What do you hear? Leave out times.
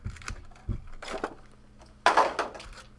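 Plastic wrap being slit with a box cutter and torn off a sealed trading-card box, crinkling.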